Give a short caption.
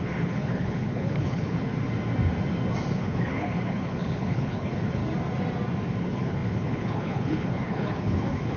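Supermarket background: a steady low hum of the store's ventilation and refrigerated cases, with faint voices of other shoppers now and then.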